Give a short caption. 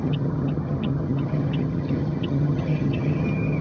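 Steady low rumble of engine and road noise inside a moving vehicle's cabin, with a few faint light ticks over it.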